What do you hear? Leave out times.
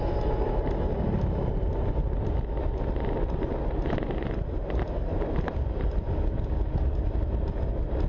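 Motorcycle running steadily at road speed, its engine and road noise mixed with wind buffeting the bike-mounted microphone.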